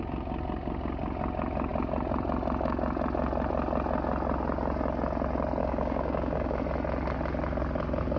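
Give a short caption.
Helicopter running.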